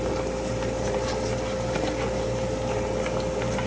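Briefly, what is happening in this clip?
Ragdoll mother cat licking her wet newborn kittens: faint, irregular small licking clicks over a steady low hum.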